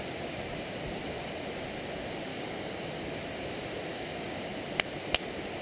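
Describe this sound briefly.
Waterfall pouring steadily over a cliff: an even, unbroken rush of falling water.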